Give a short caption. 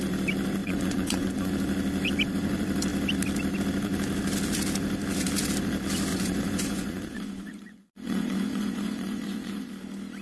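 A steady low mechanical hum.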